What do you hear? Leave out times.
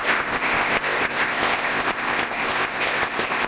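A large concert-hall audience applauding, a dense, steady clapping that does not let up.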